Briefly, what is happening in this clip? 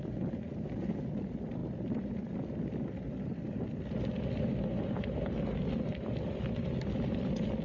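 Steady rumble of a gravel bike's tyres rolling over a sandy gravel track, mixed with wind buffeting the microphone, and a few faint ticks scattered through it.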